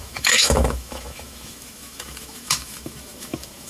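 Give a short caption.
Open-end wrench working a bolt at the base of a two-stage vacuum pump: scattered metal clicks and taps.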